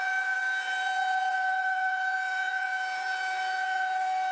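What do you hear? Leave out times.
Federal Signal 2001-130 rotating electromechanical siren sounding one long, steady-pitched wail during a monthly test, swelling and fading slightly as its horn turns.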